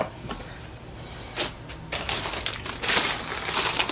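Clear plastic zip-lock bag crinkling as it is handled, starting about two seconds in after a quiet start, with a single short tap a little before.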